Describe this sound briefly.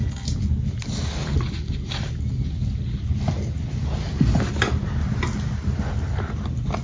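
Hand saddle stitching of leather: scattered small clicks and rustles as needles and thread are pushed through punched holes and drawn tight, over a steady low hum.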